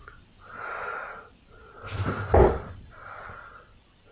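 A 23 g Designa Smoothie steel-tip dart thuds once into a Winmau Blade bristle dartboard, a single sharp hit about two seconds in. Softer hissy sounds come a second or so before and after it.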